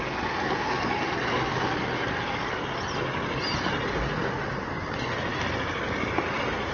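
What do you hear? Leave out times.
Electric motor and geared drivetrain of a scale RC rock crawler whining steadily as it crawls over rocks and gravel.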